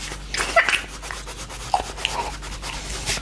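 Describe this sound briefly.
Coloured pencil scratching over paper in repeated strokes, mixed with wet licking and smacking of a tongue on a glass plate.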